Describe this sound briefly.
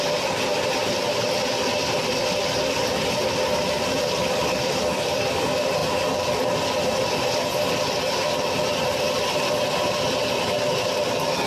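Hot oil sizzling and bubbling in a wok over a gas wok burner.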